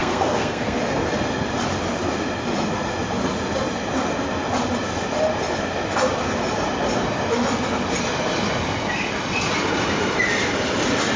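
Freightliner freight train's wagons rolling past at close range: a steady rumble of steel wheels on the rails, with scattered clicks.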